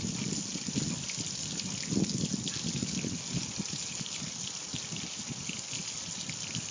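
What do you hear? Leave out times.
Water from a hose spraying and splashing onto a black gas grill, pouring down its lid and control panel in a steady gushing hiss.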